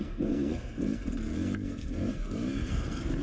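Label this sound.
motorcycle engine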